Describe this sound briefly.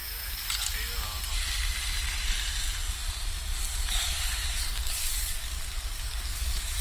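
Insects trilling steadily in several high, even tones.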